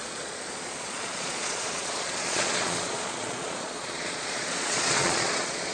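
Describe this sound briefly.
Small waves breaking and washing up on a sandy beach.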